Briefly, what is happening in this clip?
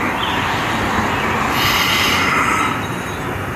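Storm wind rushing over the phone's microphone.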